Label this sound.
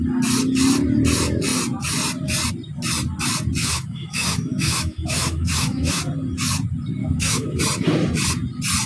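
spray can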